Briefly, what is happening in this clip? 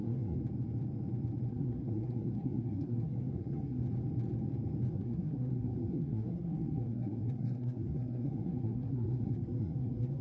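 Airliner cabin noise while climbing after takeoff: the steady drone of the jet engines and rushing air, with a thin steady tone running through it.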